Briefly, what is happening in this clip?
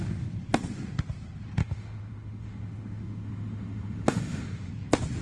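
Aerial firework shells bursting in a display.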